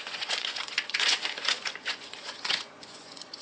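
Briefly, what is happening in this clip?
Clear plastic parts bag crinkling and rustling as it is handled and opened by hand.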